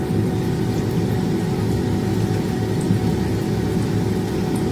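Kachoris shallow-frying in hot oil in a frying pan, a low, steady sizzle and bubbling with a few faint crackles, over a steady hum.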